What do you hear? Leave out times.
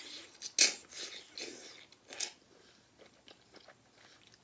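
Close-miked chewing of soft young coconut meat, with irregular wet mouth clicks and smacks.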